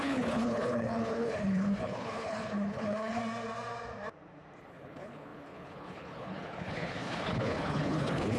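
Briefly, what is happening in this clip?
Rally cars passing at speed one after another, their engines at high revs with the note rising and falling.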